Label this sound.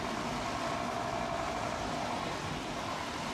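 siren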